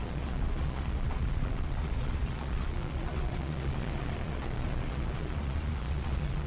Blackland, Austin, TX, USA - Libra Full Moon Thunderstorm
Recorded with a pair of DPA 4060s and a Marantz PMD661